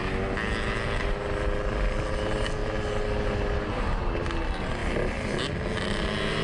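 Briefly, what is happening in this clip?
Yamaha RX-King 135cc two-stroke single-cylinder engine running under way, its pitch climbing as it pulls through the gears and dropping at each shift.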